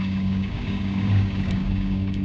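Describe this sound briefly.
Kobelco SK210 excavator's diesel engine and hydraulics running steadily, heard from inside the cab, with the Seppi forestry mulcher head spinning in a steady drone.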